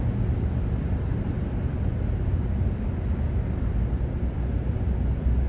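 Steady low rumble of outdoor background noise, with a few faint, brief high-pitched sounds about three to five seconds in.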